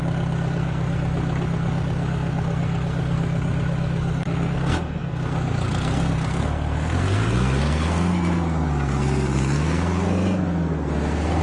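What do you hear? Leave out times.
A vehicle engine held at a steady speed.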